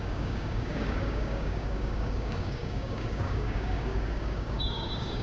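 Steady background noise of a busy indoor hall with a low hum, and a short high squeak about four and a half seconds in.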